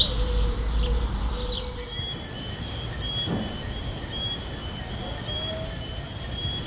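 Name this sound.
birds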